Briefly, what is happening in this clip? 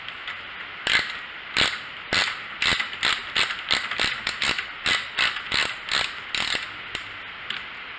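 Socket ratchet clicking as it backs a spark plug out of the welder's gas engine. A few scattered clicks come first.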